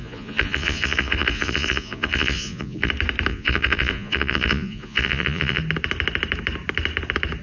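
Spacebar of an Akko MOD 005 custom mechanical keyboard, with stock clip-in stabilizers lubed with Krytox 205g0 and nothing else, pressed rapidly over and over in several quick runs with short pauses between them.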